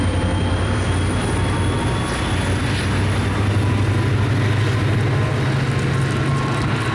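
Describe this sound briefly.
Diesel-hauled NJ Transit train pulling away: a steady low engine rumble with a whine that rises slowly in pitch as it gathers speed.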